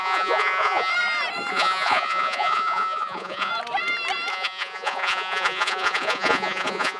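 Spectators in the stands shouting and cheering for runners in a track race, several voices yelling at once, one calling "Come on, Smith! Come on, Caden!" close by. The shouting drops a little under three and a half seconds in and thins out after that.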